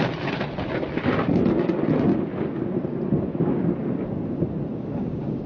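Thunder from an approaching storm: a sudden clap just after the start, crackling loudest about one and a half seconds in, then rolling on as a steady rumble.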